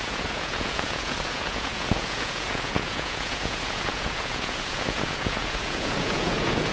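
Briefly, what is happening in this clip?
Steady hiss of an old film soundtrack, with a couple of faint clicks.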